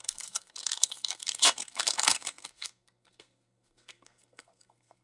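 Foil card-pack wrapper crinkling and tearing for about three seconds, then a few faint light ticks of cards being handled.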